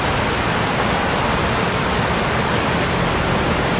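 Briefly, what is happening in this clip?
Whitewater river rapids rushing: a steady, dense roar of churning water.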